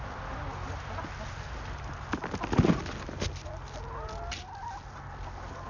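Hens clucking as they feed on freshly forked compost, with drawn-out wavering calls in the second half. A few knocks and scrapes of a garden fork working the compost come about two seconds in.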